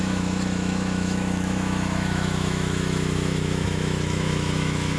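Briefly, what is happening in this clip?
Gas-engine pressure washer running steadily while a foam cannon sprays, with the hiss of the spray over the engine.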